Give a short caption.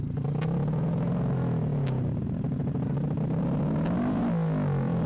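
Small 125cc underbone race-bike engines revved up and dropped back again and again in place, held on the throttle before the launch of a drag race. Several engines overlap.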